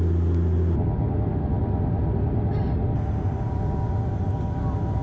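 Cabin noise inside a turboprop airliner: a steady engine and propeller drone with a held higher tone over a low rumble. It changes character about a second in, as the aircraft descends on approach with its landing gear down.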